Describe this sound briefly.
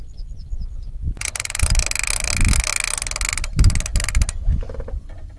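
Spinning reel on a feeder rod being cranked.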